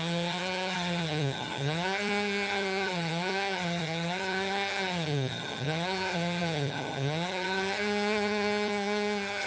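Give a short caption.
Two-stroke chainsaw running at high revs while cutting tree wood. Its pitch dips sharply and recovers again and again.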